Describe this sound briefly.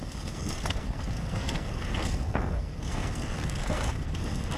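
Mountain bike riding down a loose, rocky dirt trail: wind rushing on the microphone and tyres and frame rattling over the ground.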